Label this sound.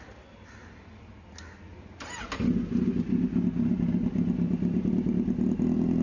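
motorcycle engine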